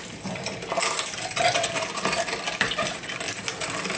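LEM No. 10 hand-cranked meat grinder being turned as it grinds cooked chicken meat and bone through a 3/16-inch plate. It makes a steady, irregular run of metallic clicks, scrapes and crunches, with a few brief squeaks.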